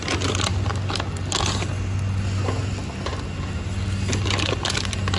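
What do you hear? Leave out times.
Scattered light clicks and taps as raw shrimp are set one by one on a charcoal grill's wire grate, over a low steady hum.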